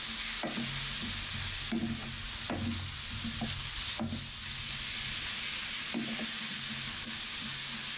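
Chicken pieces, chopped tomatoes and fresh coriander sizzling in a stainless-steel frying pan as a wooden spoon stirs them: a steady frying hiss with irregular knocks and scrapes of the spoon against the pan.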